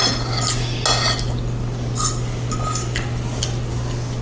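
Tableware clinking during a meal: three short, sharp clinks with a brief ringing, one at the very start, one about a second in and one near the end, over a steady low hum.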